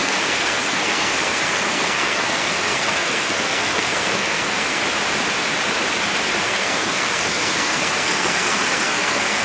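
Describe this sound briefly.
Steady, even rushing of distant running water, with no breaks or changes.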